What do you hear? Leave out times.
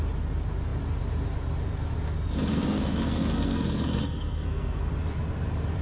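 Semi truck's diesel engine heard from inside the cab, running at low speed with a steady low rumble.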